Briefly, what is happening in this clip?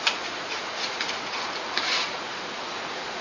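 Handling noise.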